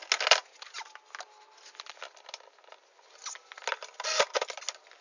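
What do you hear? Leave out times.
Sped-up time-lapse workshop sound: rapid, irregular runs of tool clicks, whirs and clatter.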